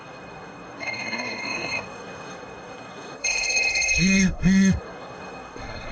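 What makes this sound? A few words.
telephone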